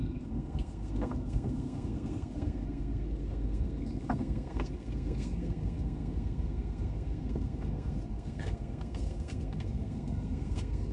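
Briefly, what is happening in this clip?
Generator on a small fishing boat running steadily with a low, even rumble, powering its LED fishing lights.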